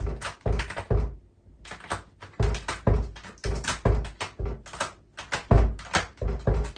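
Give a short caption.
Cat clawing a tall cylindrical corrugated-cardboard scratching post.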